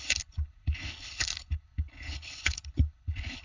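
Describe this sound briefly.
Kinetic sand being cut and pressed with a metal cutter, the slices crumbling and falling.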